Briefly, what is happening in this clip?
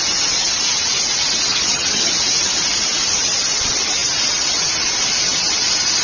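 CNC plasma cutting torch cutting steel plate.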